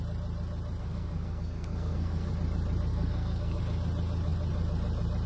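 Small fishing boat's engine running steadily at low revs, a constant low hum.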